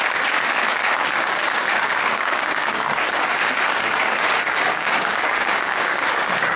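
Audience applauding: dense, steady clapping from many hands that cuts in suddenly at the start.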